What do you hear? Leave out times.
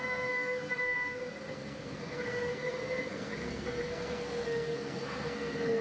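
CNC router milling a styrofoam block.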